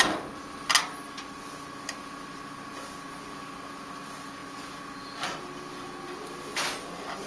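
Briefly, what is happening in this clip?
Kitchen knife being levered around inside a tin can's lid to cut it open: irregular sharp metallic clicks and knocks of the blade on the lid and can.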